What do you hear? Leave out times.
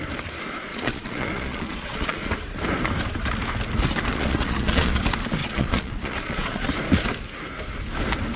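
Electric mountain bike riding fast down a dirt singletrack: tyres crunching over dirt, roots and dry leaves, with frequent rattles and knocks from the frame and drivetrain over the bumps.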